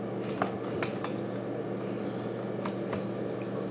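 A few scattered computer keyboard key clicks, keys being pressed to delete typed text, over a steady electrical hum of a fan.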